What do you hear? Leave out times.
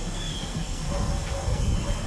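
Low rumbling wind noise on the microphone, with a few short, falling bird chirps.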